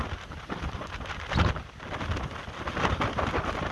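Heavy surf breaking and churning against coastal rocks, a dense rushing wash with surging crashes, mixed with gusts of wind buffeting the microphone.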